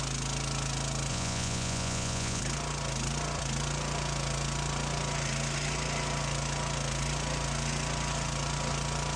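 Log splitter's engine running at a steady speed, an even low hum with no change in load, heard at a low level.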